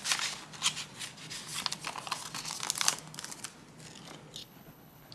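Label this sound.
paper rustling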